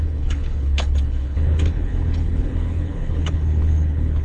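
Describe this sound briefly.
Toyota Land Cruiser HZJ105's 1HZ diesel six drones steadily, heard from inside the cabin as the truck jolts along a rough dirt track. Frequent irregular clicks and rattles come from the vehicle and its load knocking about over the bumps.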